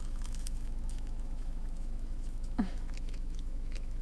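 Biting into and chewing a toasted sourdough grilled cheese sandwich, with small soft crunches of the crust. A short falling 'mm' from the eater comes about three seconds in.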